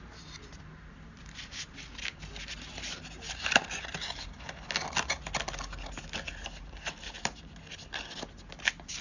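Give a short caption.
Cardboard perfume box being handled and opened: scraping and rustling of the card and its folding insert, with many small clicks and taps.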